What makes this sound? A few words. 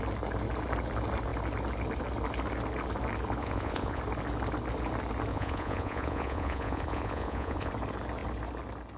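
boiling stew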